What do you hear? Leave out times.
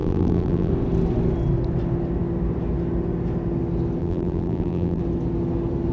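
Ferry's engine droning steadily with a constant deep hum.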